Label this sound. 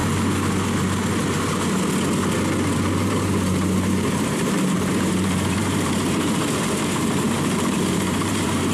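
combine harvester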